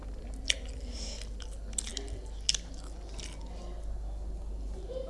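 Close-miked eating: a person biting into and chewing pav dipped in bhaji, with wet mouth noises and a few sharp clicks and smacks.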